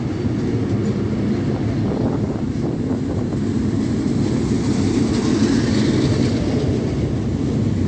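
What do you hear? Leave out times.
Yellow Plasser & Theurer track-construction train of ballast hopper wagons and maintenance machines passing on the platform track: a steady low rumble of wheels on rails.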